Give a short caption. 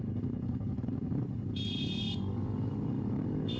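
Motorcycle engine running on the road, its pitch rising and falling as the rider accelerates and eases off.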